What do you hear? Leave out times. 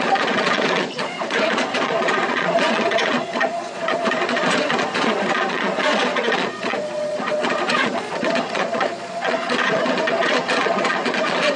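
Aluminatus 3D printer printing at high speed, about 126 mm/s on perimeters and 180 mm/s on infill.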